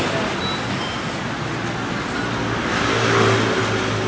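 Street traffic: a motor vehicle passing, its noise building to a peak about three seconds in over a steady low hum.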